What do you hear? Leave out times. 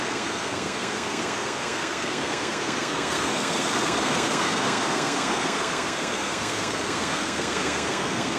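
Ocean surf washing on a beach: a steady rush of water that slowly swells and eases.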